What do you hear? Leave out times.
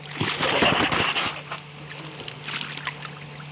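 A hooked pike thrashing at the water's surface while being played on a lure rod.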